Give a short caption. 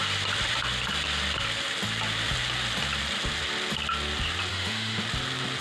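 Blended chili and shallot spice paste sizzling as it fries in hot oil in a metal wok, a steady hiss. A metal spatula scrapes and taps against the pan a few times as the paste is stirred.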